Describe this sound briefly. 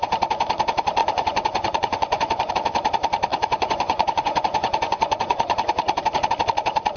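Ride-on live-steam Pacific locomotive running with its passenger train: a fast, steady, unbroken clatter heard from on board.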